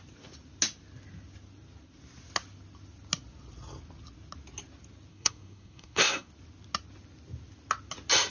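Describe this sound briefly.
Scattered clinks and knocks of ceramic and glass pour-over coffee ware being handled, over a low steady hum.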